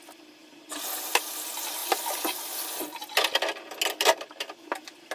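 A cat scratching and digging in its litter box: a dry, rustling scrape with scattered clicks, starting about half a second in.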